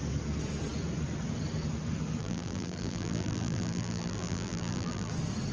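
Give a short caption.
Steady low rumble of road traffic and engines running.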